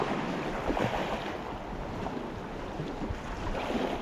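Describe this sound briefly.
Sea waves washing onto the shore in irregular surges, with wind buffeting the microphone.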